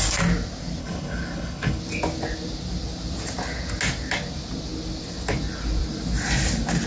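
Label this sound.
laptop panel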